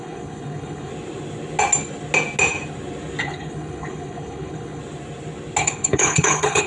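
Spoon clinking against the inside of a cup as it stirs. Three clinks come about one and a half seconds in and one more a second later, then a quick run of clinks near the end.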